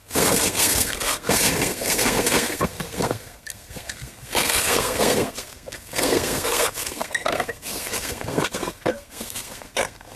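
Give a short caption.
Irregular crunching and scraping noises in quick bursts.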